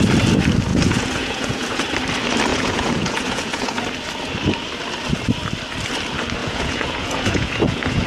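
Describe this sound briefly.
Electric mountain bike riding over a rough gravel track: tyres crunching and crackling on loose stones, with the bike rattling and a steady low hum underneath.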